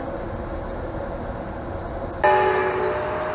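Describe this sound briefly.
Steady rumble and hum inside an Amtrak passenger car.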